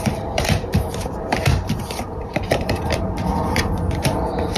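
Tarot cards being shuffled and handled, giving irregular sharp snaps and clicks of card edges, the strongest a little under two seconds in.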